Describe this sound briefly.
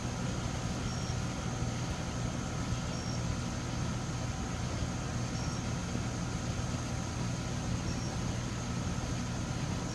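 A machine running steadily with a low, even hum.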